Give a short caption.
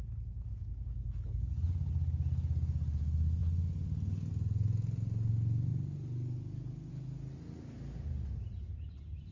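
A motor vehicle's engine rumbling low and steady.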